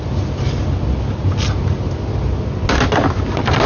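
Rustling and clattering as a plastic CED videodisc caddy is handled to get the disc out. The sounds come in an irregular cluster from about three seconds in, over a steady low hum.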